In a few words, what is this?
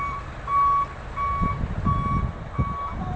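reversing alarm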